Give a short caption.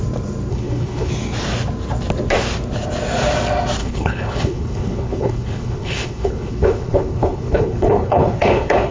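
Hands handling the plywood swing arm and hardware.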